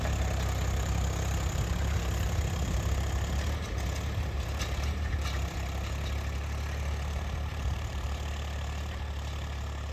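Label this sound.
tractor engine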